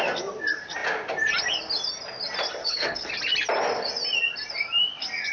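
Several small caged songbirds chirping and calling together, short overlapping notes and quick gliding whistles. There is a brief sharp noise a little before three and a half seconds in.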